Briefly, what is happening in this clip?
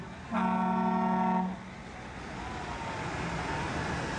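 Fire service vehicles sounding their horns as they drive past: two long horn blasts.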